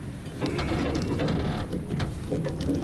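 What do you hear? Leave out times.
River ferry sounds.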